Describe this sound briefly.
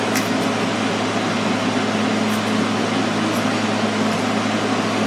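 Steady background hum and hiss with a constant low drone, broken only by a few faint small ticks.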